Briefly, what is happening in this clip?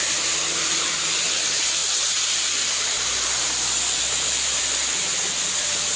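Waterfall pouring steadily, a constant loud rushing of falling water.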